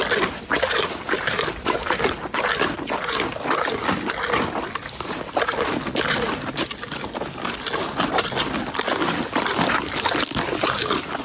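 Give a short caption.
Pony chewing carrots close to the microphone: a steady run of irregular crunches.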